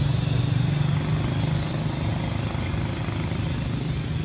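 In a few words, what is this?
background rumble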